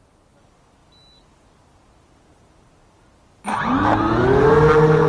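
HobbyKing FPV250 quadcopter: a short high beep, then about three and a half seconds in its brushless motors and propellers spin up suddenly to a loud whine that rises in pitch and then holds steady as the quad lifts off the grass.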